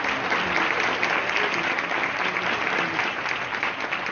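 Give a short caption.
Audience applauding.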